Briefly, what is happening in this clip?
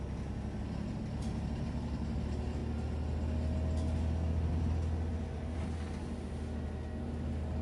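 Scania OmniCity city bus's diesel engine and drivetrain heard from inside the passenger cabin while driving. The engine note rises and shifts pitch as the bus pulls.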